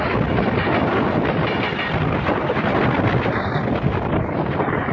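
Train running along the line, heard from the front of the locomotive: a loud, steady rumble of wheels on rail mixed with rushing air.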